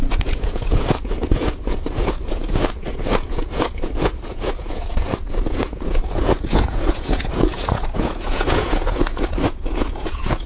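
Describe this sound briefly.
Shaved ice crunching as it is bitten and chewed, with a metal spoon digging into a bowl of shaved ice.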